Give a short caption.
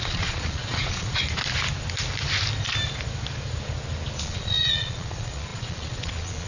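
Footsteps and rustling as someone walks through garden plants, picked up on a clip-on lapel microphone: scattered sharp clicks over a steady low rumble.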